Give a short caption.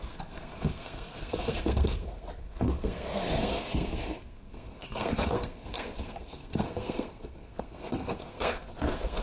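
Cardboard boxes being opened and packaging handled: flaps scraping and sliding, rustling swishes and scattered knocks and clicks.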